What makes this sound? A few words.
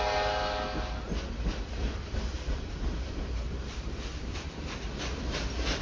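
train horn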